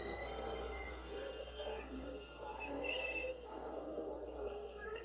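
Stovetop kettle whistling at the boil: one shrill, steady whistle that creeps slowly up in pitch, then snaps abruptly to a lower note near the end.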